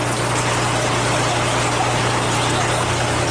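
Steady trickling and splashing of water from running aquarium filters and aeration, over a low steady hum.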